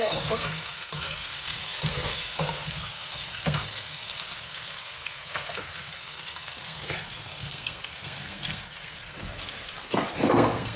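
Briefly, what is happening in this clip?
Sliced onions sizzling in hot oil in a non-stick wok, with the scrape and clink of a metal spoon stirring them.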